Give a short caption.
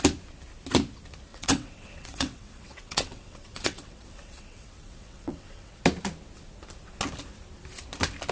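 Trading cards being handled and sorted, giving sharp clicks and taps.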